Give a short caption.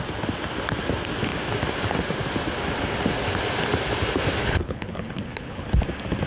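Steady rain falling on wet pavement, with many sharp drop impacts close by. Now and then a car swells past, its tyres hissing on the wet road.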